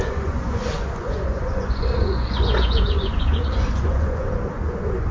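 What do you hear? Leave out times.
A pigeon cooing over and over in a low wavering call.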